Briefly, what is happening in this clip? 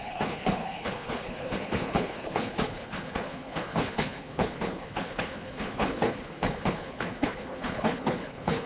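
Tokyo Metro 8000 series electric train departing a station: its wheels clack over the rail joints, the clacks coming faster as it picks up speed, over a steady running rumble and a faint motor whine.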